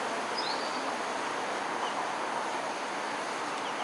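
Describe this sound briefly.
Steady outdoor ambience with a handful of short, high chirps scattered through it.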